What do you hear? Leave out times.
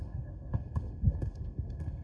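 Low, uneven rumble of handling noise on the microphone.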